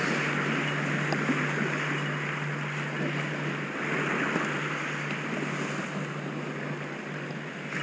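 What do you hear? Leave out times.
Small waves washing up a sandy beach in a steady hiss.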